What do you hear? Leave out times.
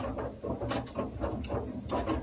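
Siemens iQ700 front-loading washing machine running briefly.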